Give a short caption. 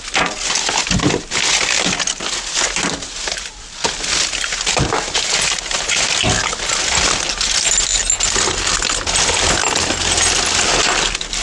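Rummaging through discarded rubbish: a steady run of rustling broken by many sharp clicks and clinks, as if glass and hard items knock together while they are moved.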